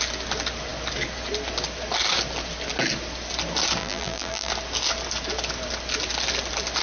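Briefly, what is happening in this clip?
Foil wrapper of a Panini basketball card pack crinkling and tearing as it is ripped open.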